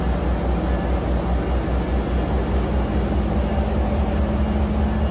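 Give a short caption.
MBTA commuter rail diesel locomotive pulling a train out of the station, its engine running with a steady low throb.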